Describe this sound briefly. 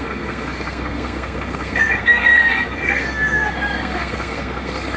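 Air compressor running with a steady drone, feeding a gravity-feed paint spray gun that is spraying a truck body.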